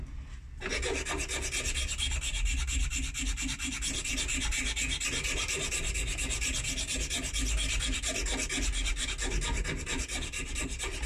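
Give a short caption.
Flat hand file rasping over a pipe stem in rapid back-and-forth strokes, shaping it.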